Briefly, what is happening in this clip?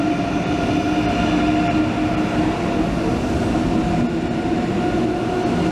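ICE 3 electric multiple unit pulling away from a platform, its traction drive giving a whine of several steady tones, the lowest rising slowly as it picks up speed.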